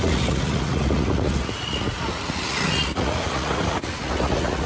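Wind buffeting the microphone over the steady rumble of a vehicle riding along a busy city street, with road traffic around it.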